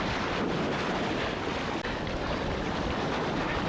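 Wind buffeting the microphone over the steady wash of surf in the shallows.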